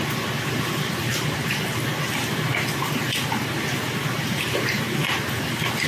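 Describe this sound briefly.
Eating cold buckwheat noodles (naengmyeon): chewing and wet mouth sounds, with a few sharp clicks of metal chopsticks against the stainless steel noodle bowl, over a steady background hum.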